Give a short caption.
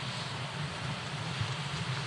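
Steady outdoor background noise with scattered small clicks and rustles from hands wrapping a shock leader around braided line in an FG knot.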